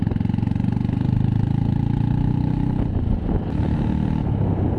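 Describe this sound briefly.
Motorcycle engine running while riding, steady in pitch.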